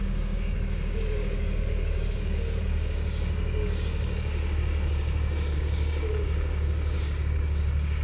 ROD Bażant, Aleja Spacerowa, Siemianowice Śląskie - firebelly toads, shots
small pond, nature reserve, the gentle sound of fire-bellied toads (Bombina bombina), a River warbler, unavoidable shooting from nearby, surrounding traffic drone
(Sony PCM D50, DPA4060)